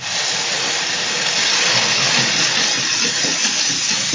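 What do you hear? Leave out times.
Aerosol chain-lube spray hissing onto a motorcycle's drive chain.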